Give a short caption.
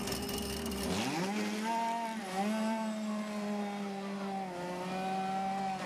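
Radio-controlled model speedboat engine buzzing.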